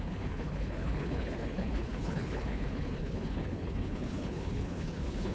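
A steady low rumble of background noise with no distinct events.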